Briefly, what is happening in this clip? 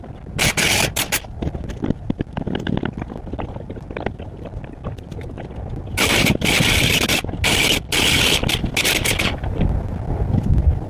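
Wooden deck being torn out.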